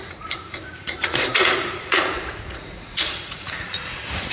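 Metal clicks and clanks of a steel jockey-wheel clamp and bracket being handled and fitted onto a bolt, with three louder knocks about one and a half, two and three seconds in.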